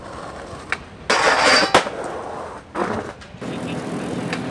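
Skateboard on concrete: a click, then a loud scrape lasting about half a second that ends in a sharp clack about two seconds in, another hit about a second later, then wheels rolling steadily.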